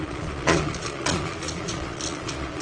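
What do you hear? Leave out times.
Hand screwdriver turning the rear screws into a steel PC cabinet's side panel: small scraping clicks of the screw and bit.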